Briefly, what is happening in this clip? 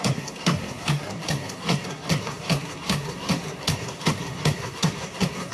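Cigarette paper cutting machine running, its eccentric-arm flying shear cycling at a steady rate.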